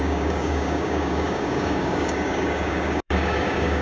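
Metal lathe running steadily with no cut being made: a continuous low motor hum with a hiss of machine noise above it. The sound drops out for an instant about three seconds in.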